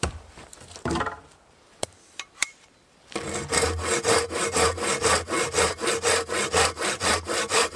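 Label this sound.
hand saw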